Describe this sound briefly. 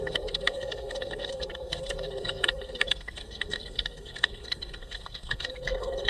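Underwater ambience heard through an action camera: a dense, irregular crackle of small clicks.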